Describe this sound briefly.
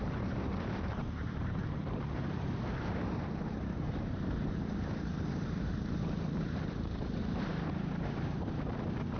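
Go-kart engine heard from the driver's seat, running continuously under load at racing speed with a steady low drone, mixed with a dense rushing noise.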